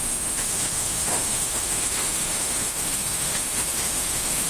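Heavy rain pouring down: a steady, loud hiss of the downpour, with water splashing onto the wet floor.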